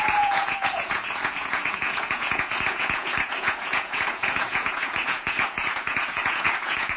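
Audience applauding, many hands clapping, fading out near the end.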